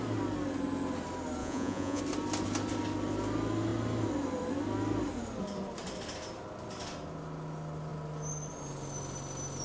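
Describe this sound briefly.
Single-deck bus's diesel engine heard from inside the saloon.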